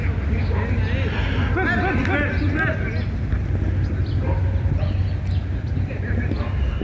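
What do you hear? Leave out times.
Distant shouts of footballers across the pitch, with a few sharp thuds of the ball being kicked, over a steady low rumble.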